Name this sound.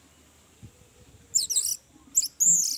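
thrush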